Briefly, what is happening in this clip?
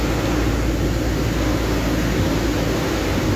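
Steady rumble and hiss inside a car driving through heavy rain: engine and road noise with rain on the car body.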